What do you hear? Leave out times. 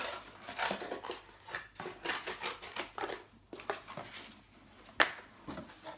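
Scissors cutting through corrugated cardboard boxes: irregular crunching snips mixed with scraping and rustling as the cardboard is flexed and turned.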